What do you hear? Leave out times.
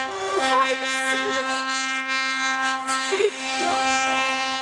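A lorry air horn held in one long, unbroken blast, with people's voices calling over it.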